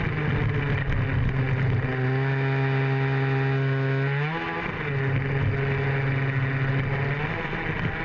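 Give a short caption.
Engine of an off-road RC buggy, heard from on board, buzzing as it drives with its pitch rising and falling as the throttle is worked.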